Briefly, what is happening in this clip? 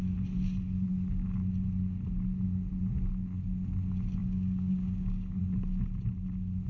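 Yamaha SX190 jet boat's engine running steadily underway, a constant low hum.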